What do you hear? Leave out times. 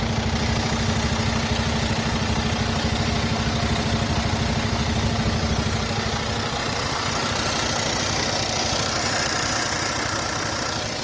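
International ProStar semi truck's diesel engine idling steadily, heard close up at the open engine bay.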